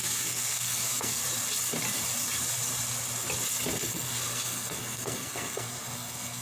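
Canned corned beef with tomatoes and onion sizzling in a little oil in a stainless steel pan, stirred with a wooden spatula that knocks and scrapes the pan bottom in irregular clicks.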